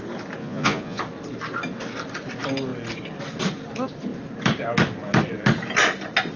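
Oyster shells and a shucking knife clicking and clacking as oysters are shucked and set down, sharp knocks that come quicker over the last few seconds.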